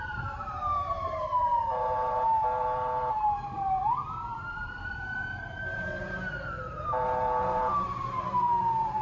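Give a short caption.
Fire truck siren wailing, its pitch slowly rising and falling over and over. Repeated horn blasts cut in between the wails, some as several quick short blasts, over city traffic.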